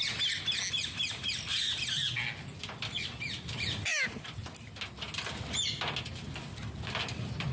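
Flock of Alexandrine parakeets calling: fast runs of short, falling, high squawks for the first two and a half seconds, then scattered single calls, with wing flapping and rustling.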